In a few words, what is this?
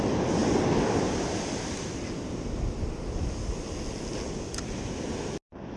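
ocean surf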